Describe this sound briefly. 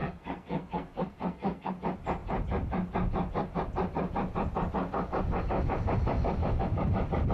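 Steam locomotive working hard under full steam, its chimney exhaust beating in a regular rhythm.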